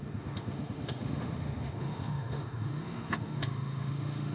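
Metal clinks of a T-handle socket wrench working loose the engine mounting nuts on a generator's steel frame: a few sharp clicks, the loudest pair about three seconds in, over a low steady hum.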